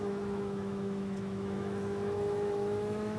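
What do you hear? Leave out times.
A Ferrari 488 Challenge Evo's twin-turbo V8 at race pace, heard from inside the cockpit. It pulls hard through the gears.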